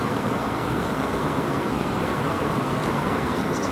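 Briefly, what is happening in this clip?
Steady rushing of the river's flowing water, even and unbroken.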